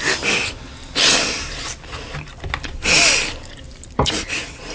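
Two breathy exhalations close to the microphone, one about a second in and one about three seconds in, with a faint click a little after four seconds.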